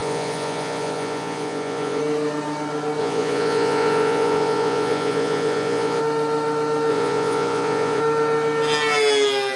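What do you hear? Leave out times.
DeWalt DW735 13-inch thickness planer running with a steady high motor whine.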